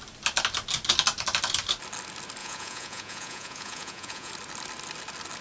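Touch-typing on a mechanical keyboard with Cherry MX Brown switches: fast, uneven bursts of key clacks. About one and a half seconds in, the typing is fast-forwarded and becomes a dense, even rattle.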